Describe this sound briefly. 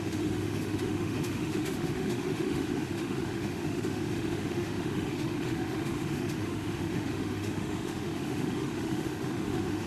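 Kubota DC70 combine harvester's diesel engine running steadily with an even hum as the machine cuts and threshes lodged rice.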